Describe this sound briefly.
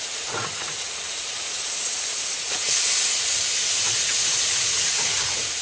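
Crab pieces hissing and sizzling in a hot pan of fried curry paste.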